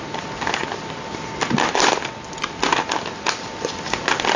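Plastic pieces of a three-layer pentahedron twisty puzzle clicking and clacking as its layers are turned by hand: a string of irregular clicks, the sharpest about two seconds in.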